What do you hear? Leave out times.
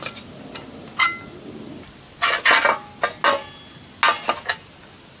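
Metal tongs and utensils clinking and clattering against a plate and a metal pot.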